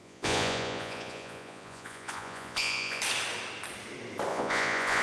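Table tennis ball striking bats and the table in a rally, a few sharp, ringing clicks echoing around the hall. About four and a half seconds in, audience applause starts and keeps going.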